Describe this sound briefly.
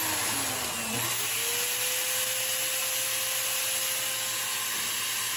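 Light clicks and taps as a steel mandrel and slug are fitted into a keyed drill chuck.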